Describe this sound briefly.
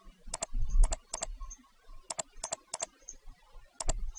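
Computer mouse clicking as bodies are picked one after another in CAD software: sharp clicks, often in quick pairs, in small runs with short gaps, some with a dull low knock beneath them.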